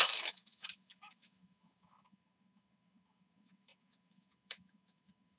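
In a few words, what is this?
card pack wrapper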